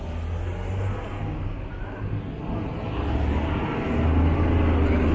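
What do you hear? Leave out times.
A motor vehicle running close by in street traffic.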